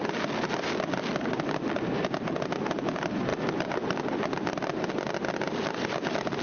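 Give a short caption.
Fireworks finale barrage: a loud, continuous wall of overlapping firework explosions.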